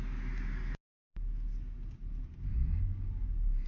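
Aftermarket Hart electric fuel pump running in a BMW E39's open fuel tank: a steady low hum with a faint high-pitched squeal. After a short cut, a low vehicle rumble is heard inside the car cabin, growing louder about three seconds in.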